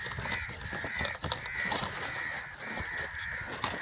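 A bird calling over and over, short calls that rise and fall about twice a second, with cardboard packaging rustling and being handled as a ring light box is opened.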